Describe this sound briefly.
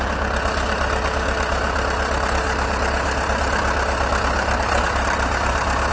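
Ursus C-360 tractor's four-cylinder diesel engine running steadily under load as it tows a potato harvester down the loading ramps, with an even low rumble.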